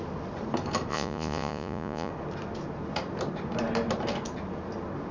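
Irregular light clicks and taps from handling fabric and parts at a sewing machine, in small clusters rather than the steady rhythm of stitching.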